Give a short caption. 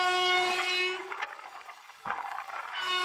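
Indian Railways WAP-4 electric locomotive's horn sounding three blasts.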